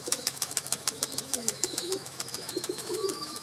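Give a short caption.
Domestic pigeons cooing, repeated low throaty coos over thin, high squeaking calls of squabs begging as they are fed in the nest boxes.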